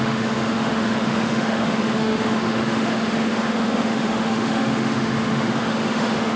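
A steady mechanical hum with a low drone and an even hiss, from a fan or ventilation unit, while coolant is poured from a jug through a funnel into the reservoir.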